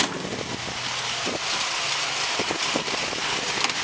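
A Mercedes Sprinter van's door being worked: a loud metallic clunk about a quarter-second in, followed by a steady hiss of noise with a few light knocks and clicks.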